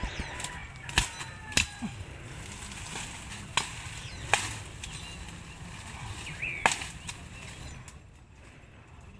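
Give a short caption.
Dry sticks and brush rustling and snapping as dead branches are gathered by hand from a pile.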